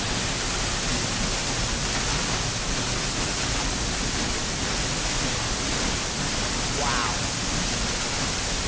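Steady rush of water from a tall waterfall, a constant even noise.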